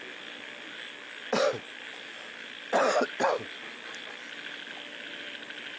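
A person coughing: one cough about one and a half seconds in, then a quick run of three coughs about three seconds in.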